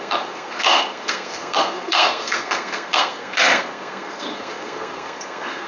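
A coconut being struck with a hard implement to crack it open: a run of about eight sharp knocks, irregularly spaced and some louder than others, each with a short ringing tail, stopping about three and a half seconds in.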